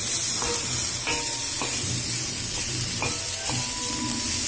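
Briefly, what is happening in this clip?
A flat spatula stirring and scraping sprouted chickpeas, moong, chopped onion and coriander on a black iron tawa over a steady hiss.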